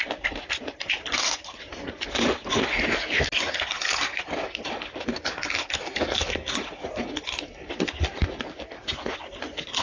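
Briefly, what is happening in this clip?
Two people biting into and chewing crisp fried jalebi (jilapi) close to the microphone: an irregular run of sharp crunches and chewing sounds.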